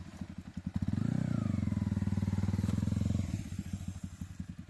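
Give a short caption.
Motorcycle engine revving in repeated surges under load as the bike is ridden through sticky mud and muddy water, with the rear wheel working to pull it free.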